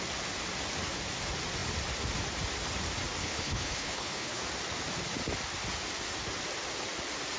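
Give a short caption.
Steady rushing of water pouring into a polar bear enclosure's pool, an even hiss with no break.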